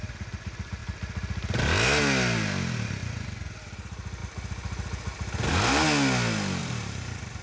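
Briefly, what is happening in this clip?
Honda Winner X's single-cylinder DOHC engine idling steadily.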